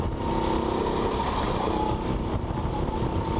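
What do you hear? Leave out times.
Go-kart engine heard onboard at racing speed, its pitch climbing slowly as the kart accelerates.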